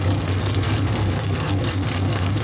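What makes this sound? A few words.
car exhaust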